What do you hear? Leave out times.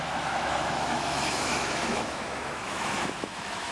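Single-deck buses and cars passing along a street, their engines humming and swelling as each goes by. The sound cuts off sharply a few times, each clip starting again at a different pitch and level.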